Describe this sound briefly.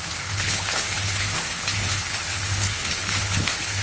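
Egg fried rice with chicken, peas and carrots sizzling gently in a frying pan.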